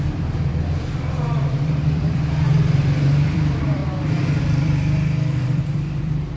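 A steady, low engine-like rumble that swells toward the middle and eases near the end.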